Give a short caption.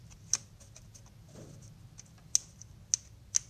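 Handling noises of sandpaper being pressed onto a plastic tube with gloved hands: a few sharp clicks and taps.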